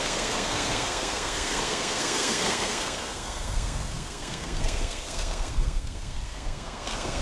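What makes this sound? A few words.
waves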